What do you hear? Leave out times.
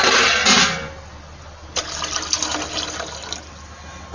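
Tamarind water poured into an aluminium pot of rasam, splashing in three bursts. The first and last bursts are loud.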